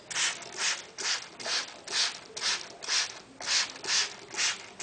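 A hand-held trigger spray bottle squeezed again and again, misting a parrot with water: short hissing sprays, about two a second.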